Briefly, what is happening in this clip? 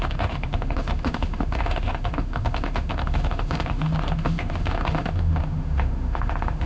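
Steady, fast typing on an Akko MOD007 mechanical keyboard fitted with Gateron Black Crystal Silent Red switches lubed with Krytox 205g2, an FR4 plate and GMK keycaps. The silent switches give a dense run of dampened keystrokes, thinning briefly a few times.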